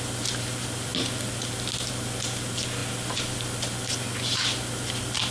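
Scattered small clicks, taps and a short rustle of cardstock pieces being handled and pressed down on a cutting mat, with one sharper knock about a second in, over a low steady hum.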